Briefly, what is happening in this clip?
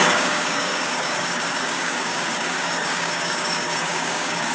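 Dyson Ball Animal 3 upright vacuum running on carpet with its brush roll along a wall: a steady rushing hum with a thin high whine.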